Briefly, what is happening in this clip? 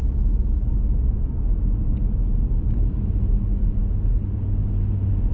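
Steady low rumble of a car's engine and tyre noise heard from inside the cabin while driving on an open road.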